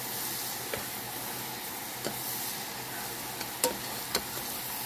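Butter and chocolate sizzling as they melt in a saucepan, stirred with a silicone spatula, with about four light taps of the spatula against the pan.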